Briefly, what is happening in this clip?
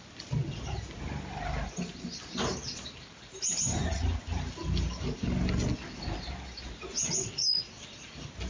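Small finches giving short, high chirps.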